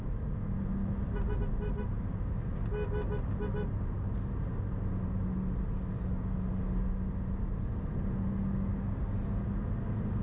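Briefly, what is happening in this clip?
Chevrolet Cruze's diesel engine and tyre noise droning steadily inside the cabin at highway speed.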